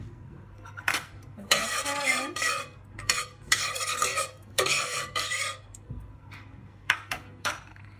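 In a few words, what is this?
spoon in pot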